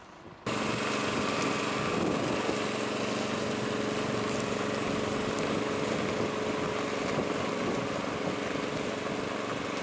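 Heavy truck's diesel engine running at a steady pitch, coming in suddenly about half a second in.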